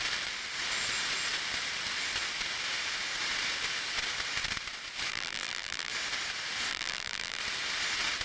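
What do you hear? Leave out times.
Shortwave receiver static on the 75-metre amateur band at 3.880 MHz AM with no station transmitting.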